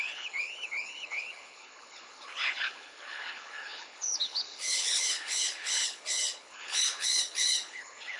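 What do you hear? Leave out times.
A mix of birds chirping and calling over a steady background hiss.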